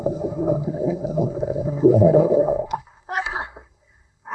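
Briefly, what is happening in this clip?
Muffled underwater sound through a camera's waterproof housing: a few sharp knocks.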